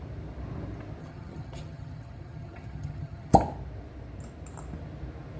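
A glass fire-cupping cup pops once against the skin of a back about halfway through, a sharp pop with a brief glassy ring. A few faint light clicks of glass come around it.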